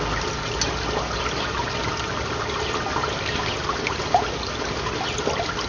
Rhöndorf, Löwenburgstr. - offener Abwasserkanal / open canal
07.05.2009 Rhöndorf, überirdisch geführte Wasserableitung am Strassenrand, vermutlich vom über dem Dorf gelegenen Drachenfels bzw. umliegenden Bergen / open canal at street level, clean water, probably from the Drachenfels and other surrounding mountains